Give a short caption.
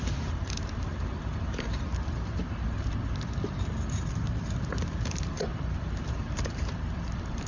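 Hands handling a small plastic tub of slime and poking the slime, making scattered sharp clicks and pops.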